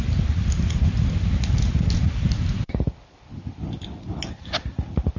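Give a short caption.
Wood campfire burning, with a steady low rumble and many small crackles and pops.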